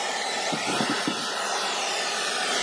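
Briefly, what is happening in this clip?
Handheld gas torch burning with a steady hiss as its flame is played over a wooden axe handle.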